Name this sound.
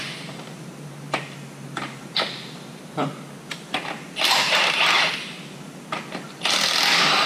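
impact wrench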